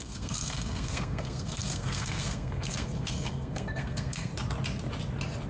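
Someone chewing and crunching food, fresh leafy greens among it, with many small sharp clicks.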